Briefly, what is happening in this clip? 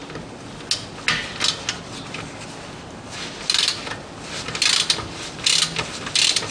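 Hand ratchet clicking as it loosens the square-drive drain plug on a rear differential, in short runs of strokes.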